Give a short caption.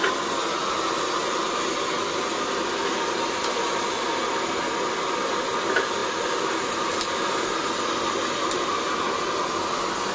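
Steady, even whooshing background noise throughout, with a few faint clicks and taps as metal battery plates are handled.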